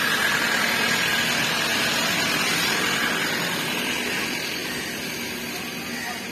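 A steady engine or motor hum under a wash of noise, easing off slightly in the second half.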